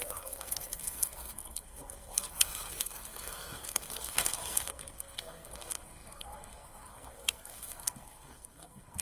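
Thin plastic bag crinkling and rustling in irregular bursts as food is picked out of it by hand, with small sharp clicks; it is busiest in the first half and dies away near the end.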